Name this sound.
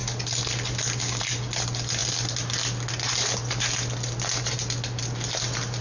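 card pack wrapper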